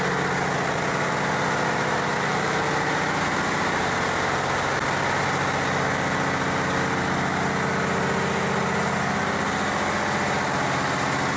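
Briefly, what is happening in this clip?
Ship's engine-room machinery running: a loud, steady din of marine diesel engines with several held hums layered over a dense rushing noise, unchanging throughout.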